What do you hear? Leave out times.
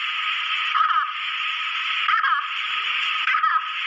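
Female grey francolin calls: rapidly repeated high notes in a loud, hissy recording. The calling stops abruptly several times.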